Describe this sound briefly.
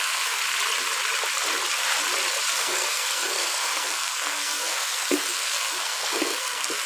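Hot ghee with browned onion and ginger-garlic paste sizzling and bubbling hard in a pot just after a splash of water has gone in, the water boiling off in the fat.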